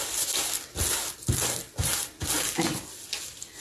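Plastic sheet rustling and crinkling as a hand rubs and presses it down with a paper wipe, in a series of short, uneven strokes.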